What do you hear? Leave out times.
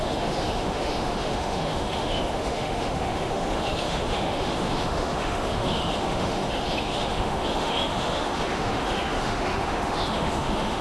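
Steady rush of road and wind noise from travelling along the road, swelling and easing slowly, with many short high bird chirps over it.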